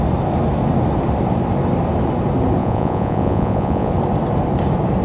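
Steady running noise of a double-decker electric multiple-unit train heard from inside the carriage: an even low rumble of wheels on rail at speed, with a few faint clicks near the end.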